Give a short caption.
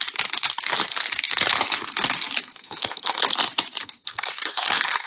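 Foil wrapper of a 2022 Bowman Draft baseball card pack crinkling and tearing as it is ripped open and peeled off the stack of cards.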